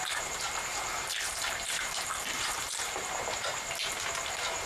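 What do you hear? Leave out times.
Close-miked eating sounds.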